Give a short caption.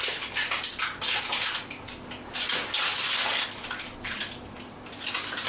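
Silicone spatula scraping over pizza dough on a parchment-lined baking tray.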